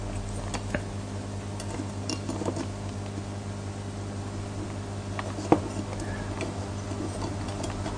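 Sparse small clicks and taps of model-kit parts being handled, over a steady low hum, with one sharper click about five and a half seconds in.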